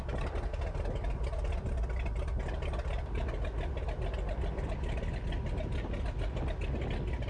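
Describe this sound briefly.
Loud, steady rumble of wind on the microphone over a boat motor running at trolling speed, with water churning at the stern.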